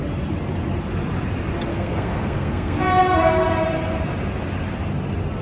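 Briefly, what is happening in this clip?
Southern Aurora stainless-steel passenger carriages rolling slowly past with a steady low rumble.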